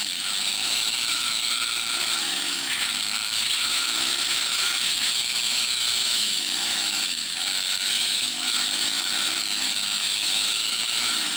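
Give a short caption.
Dirt bike engines running along a trail, the engine pitch rising and falling again and again as the throttle is worked, with a steady high hiss over it.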